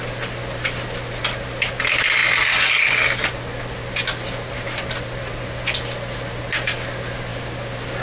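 Scattered light clicks and clinks of small metal parts and tools being handled on a workbench, with a brief rustling scrape about one and a half seconds in, over a steady low hum.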